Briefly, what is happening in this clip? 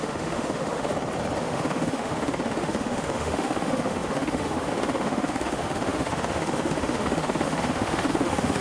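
Helicopter engine and rotor noise as a continuous rushing drone.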